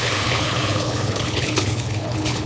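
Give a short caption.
Soaked basmati rice and its coconut water being poured from a pan into a pressure cooker full of vegetables.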